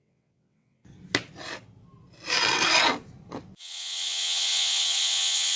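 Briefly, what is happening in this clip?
Handling and rubbing noises with a sharp click.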